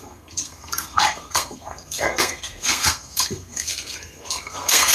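Close-miked mouth sounds of eating rice and chicken curry by hand: irregular wet smacking, biting and chewing, louder near the end.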